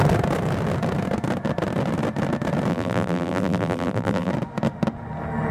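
Finale barrage of a starmine fireworks display: many aerial shell bursts overlapping in continuous bangs and crackling with a heavy rumble, thinning to a few last sharp cracks about five seconds in.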